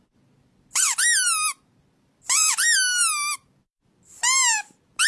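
A squeaky-toy squeak played four times, each squeak high-pitched and rising then falling in pitch. The last is longer and held.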